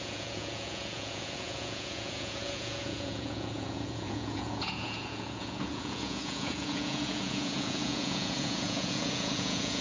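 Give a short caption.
Automatic coil nail welding machine (Uniwin AJD 100) running while welding and coiling nails: a steady mechanical hum with a hiss over it.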